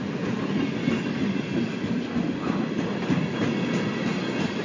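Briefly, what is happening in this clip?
A long freight train of boxcars and centerbeam lumber flatcars rolling past close by: a steady rumble of steel wheels on rail, with scattered sharp clicks and clatter as the wheels pass over rail joints.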